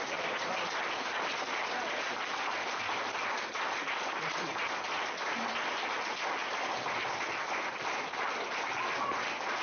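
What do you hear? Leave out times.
Audience applauding steadily and without a break, with a few voices heard through the clapping.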